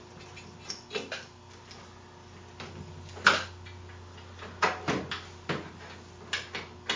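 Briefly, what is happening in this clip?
Plastic wire-harness connectors and wiring being handled and pushed into place inside a microwave oven's cabinet. An irregular string of clicks and knocks.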